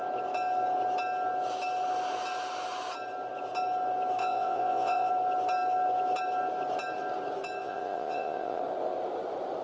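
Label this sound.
crossing bell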